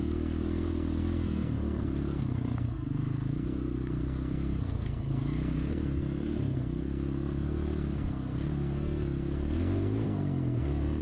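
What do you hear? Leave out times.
Yamaha Raptor 125 ATV's single-cylinder four-stroke engine running under way, its revs rising and falling in steps with throttle and gear changes.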